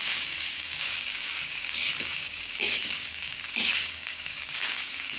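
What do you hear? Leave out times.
Fried rice sizzling in a hot pan while a spatula stirs and tosses it.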